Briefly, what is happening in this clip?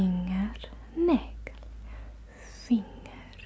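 A woman speaking softly and whispering short words, a few separate utterances with pauses between them.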